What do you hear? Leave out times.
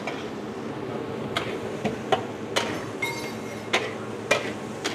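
Spatula knocking and scraping against a wok as vegetables and chicken are stir-fried, with irregular sharp clanks over a steady frying hiss.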